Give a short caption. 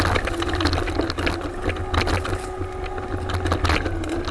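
Mountain bike riding fast over a dirt singletrack trail, the bike and camera rattling and knocking over the bumps, with a steady wind rumble on the microphone.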